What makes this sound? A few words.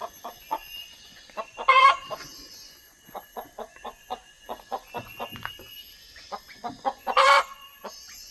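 chicken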